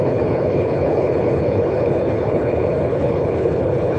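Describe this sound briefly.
Propane burner of a FASTTOBUY 6 kg melting furnace running lit, with the regulator barely open: a loud, steady rush of burning gas.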